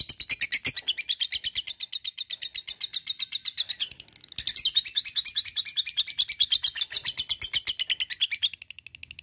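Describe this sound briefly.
Lovebird singing the long 'ngekek' chatter.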